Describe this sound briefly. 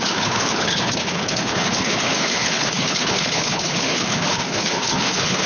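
Kettle corn popping in a large open kettle.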